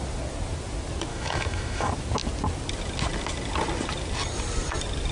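Dry, dead bracken and grass crunching and snapping underfoot: faint, irregular crackles that start about a second in, with a few sharper snaps.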